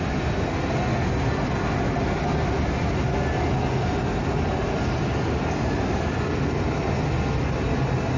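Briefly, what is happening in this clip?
Steady, even background noise with a low rumble and no distinct events.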